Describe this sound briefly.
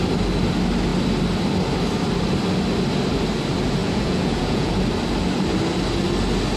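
Steady, continuous mechanical din of a PP hollow corrugated sheet extrusion line running, with a constant low hum and a thin high whine.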